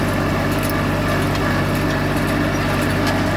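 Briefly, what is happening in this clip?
A tractor engine running steadily while pulling a rolling-bar side-delivery hay rake, the rake's reel, bars and spring teeth rattling with many quick, irregular ticks.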